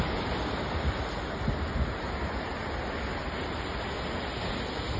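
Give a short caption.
Sea surf: small waves breaking and washing up the sand in a steady hiss, with a few short low thumps.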